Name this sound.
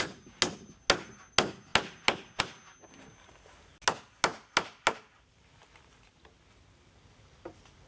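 hammer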